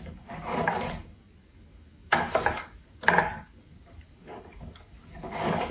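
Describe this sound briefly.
Small toys being pushed, picked up and set down by a monk parakeet, clicking and knocking on a wooden tabletop in short, irregular taps.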